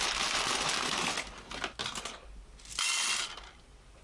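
Plastic bag of dry spiral pasta crinkling, with the pasta rattling inside as it is handled, in stretches with short quieter gaps.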